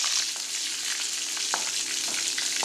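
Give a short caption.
Green chillies sizzling in hot sesame oil in a metal kadai as a tempering fries, a steady crackling hiss, while a spatula stirs them and taps against the pan several times.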